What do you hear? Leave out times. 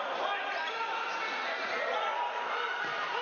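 Futsal play on a hard indoor court: the ball thudding off feet and the floor now and then, over the steady chatter and shouts of a crowd of spectators and players, echoing in a large hall.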